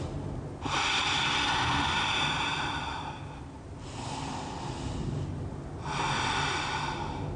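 A person breathing audibly and slowly while holding a yoga pose: three long breaths, the first the loudest.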